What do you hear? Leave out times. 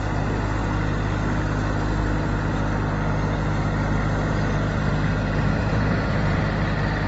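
Steady low engine hum.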